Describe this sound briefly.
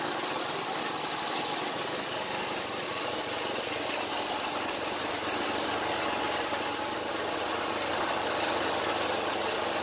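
Steady hiss of a gravity-cup air spray gun spraying paint onto a motorcycle frame, over the even running of an air compressor.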